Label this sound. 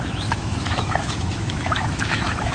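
bird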